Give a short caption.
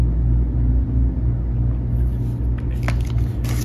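Paper banknotes being handled and counted by hand.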